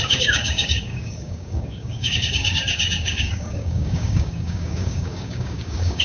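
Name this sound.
animal call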